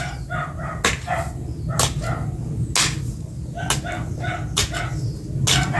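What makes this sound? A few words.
hoe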